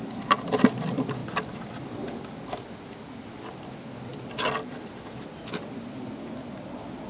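A cat playing with a foxtail grass stem on wooden deck boards: light paw taps and rustles, in a quick cluster about half a second in and again about four and a half seconds in.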